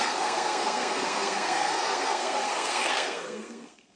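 Handheld hair dryer blowing steadily, then switched off near the end and winding down to a stop.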